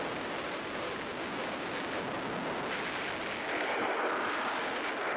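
Wind rushing over the microphone and longboard wheels rolling fast on asphalt during a downhill run; the rush grows louder and brighter a little under four seconds in.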